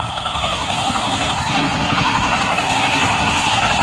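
Engine of a self-propelled power thresher running with an even, rapid pulse as it drives up, growing steadily louder as it approaches.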